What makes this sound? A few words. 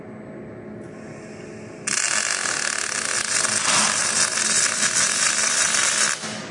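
welding arc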